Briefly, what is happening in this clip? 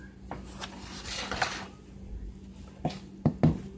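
Kitchen handling sounds: scattered rustles and light clatters of bowls and utensils being moved on the counter, ending in a few sharper knocks as the bowl of flour mixture is handled. A faint steady hum runs underneath.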